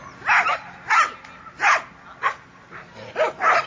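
A dog barking repeatedly in short, loud barks, about one every half second to second at first and coming faster near the end.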